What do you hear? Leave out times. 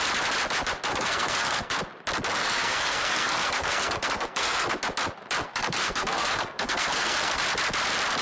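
A 100,000-shot roll of Chinese firecrackers going off in a loud, continuous rapid-fire crackle of bangs.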